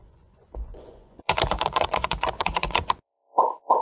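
Scattered, brief applause from a few people in a parliament chamber: a quick irregular run of sharp claps lasting about a second and a half. Near the end come two short, sharp pops with a brief ringing tone.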